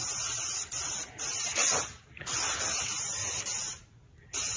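Aerosol spray paint can spraying in several hissing bursts with brief pauses between them, with one longer pause about four seconds in.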